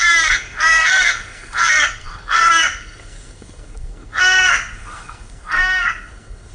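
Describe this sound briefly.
Australian crow cawing: harsh caws in quick runs of several.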